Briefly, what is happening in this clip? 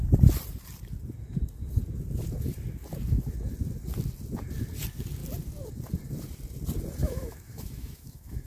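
Footsteps and camera handling by a walker on the forest floor.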